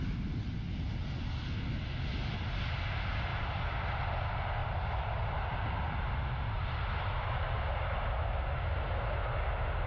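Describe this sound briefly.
Boeing 777 freighter's twin GE90 turbofans landing: a jet whine of several high tones that swells as the aircraft comes in over the field, turning into a broader, louder roar after touchdown as it rolls down the runway. A steady low rumble, wind on the microphone, runs beneath.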